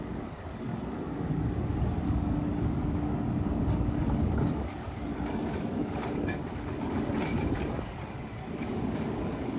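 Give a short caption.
MBTA Green Line Type 7 light rail train of two coupled cars passing close by at low speed on street track.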